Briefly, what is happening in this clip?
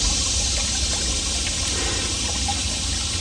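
Shallow woodland creek trickling over rocks: a steady running-water hiss.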